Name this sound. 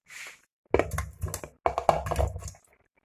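food dropping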